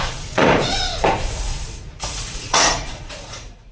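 Long-handled broom brushing and knocking against a lime-washed wall in about five irregular sharp strokes, the loudest about half a second and nearly three seconds in.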